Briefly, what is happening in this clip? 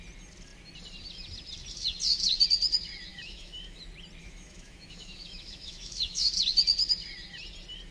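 Bird chirping in short high bursts.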